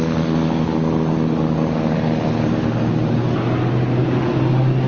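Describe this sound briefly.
Beechcraft King Air's twin turboprops powering up for takeoff.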